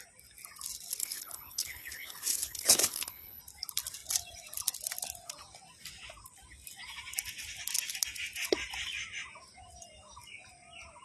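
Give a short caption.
Cast net being handled and shaken by hand over dry ground to free small fish and shrimp caught in it. The nylon mesh rustles, dry leaves crunch, and the lead sinkers knock together in scattered sharp clicks.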